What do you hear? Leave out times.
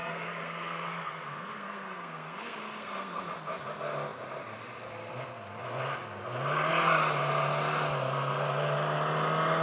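Suzuki Swift rally car engine working hard through tyre chicanes, its pitch climbing and dropping again and again with gear changes and throttle lifts.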